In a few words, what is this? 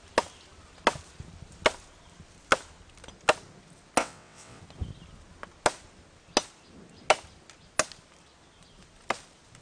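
chopping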